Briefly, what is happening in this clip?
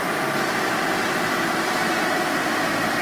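2012 VW Golf R's turbocharged 2.0-litre four-cylinder running on a chassis dyno, under a steady rush of tyre, roller and fan noise.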